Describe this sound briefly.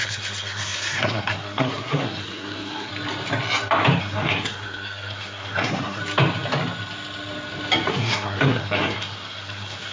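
Double-die paper plate machine running.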